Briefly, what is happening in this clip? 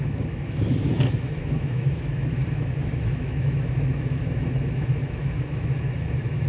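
Car driving, engine and road noise heard from inside the cabin as a steady low rumble.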